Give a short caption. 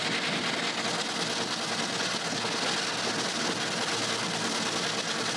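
Six-inch-scale steam traction engine running along the road: a quick, even beat of exhaust and moving parts with steam hissing.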